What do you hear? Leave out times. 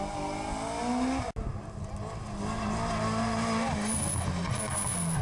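Small hatchback rally cars passing at speed, engines revving hard and climbing in pitch as they accelerate.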